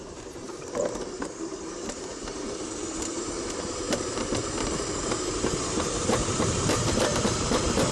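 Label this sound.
bobsled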